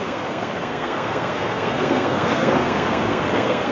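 A steady rushing hiss with no speech in it, growing slowly and slightly louder: background noise of the room and microphone.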